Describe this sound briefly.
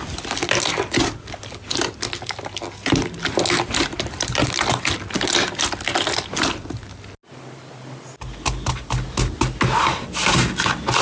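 Hands squeezing, stretching and pressing slime, giving dense, irregular sticky crackling, popping and tearing sounds.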